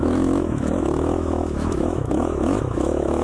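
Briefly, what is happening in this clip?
KTM 450 XCF dirt bike's four-stroke single-cylinder engine running on trail, its pitch rising and falling with the throttle, over a clatter of the bike working over rough ground.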